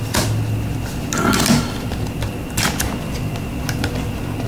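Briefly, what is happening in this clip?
Small cardboard product box being opened by hand.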